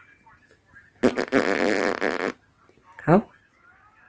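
A baby blowing a raspberry: a loud, wet lip buzz lasting a little over a second, followed by a short spoken "How?".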